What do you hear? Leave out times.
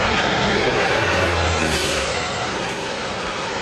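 Air Tractor AT-402 crop duster's Pratt & Whitney PT6A turboprop engine and propeller droning as the plane turns overhead and makes a low pass, with a sweeping, phasing quality.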